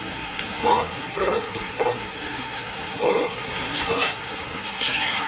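A cat meowing repeatedly: a series of about six short meows, with the loudest one near the end.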